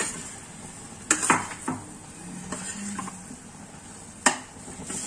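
Steel ladle scraping and clinking against a stainless-steel pan as chopped ridge gourd pieces are stirred into frying masala, with a faint sizzle underneath. A few sharp clinks of metal on metal stand out: at the start, about one and a half seconds in, and near the end.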